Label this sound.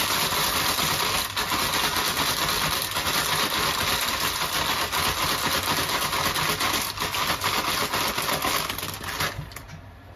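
plastic bag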